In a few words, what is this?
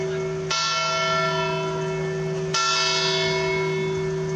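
bell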